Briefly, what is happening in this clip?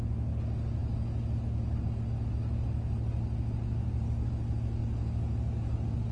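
Heavy marine diesel engine running steadily, a deep even hum that holds the same pitch and level throughout.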